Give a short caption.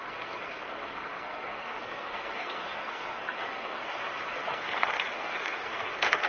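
Steady hiss of a trail camera's microphone with a thin high whine.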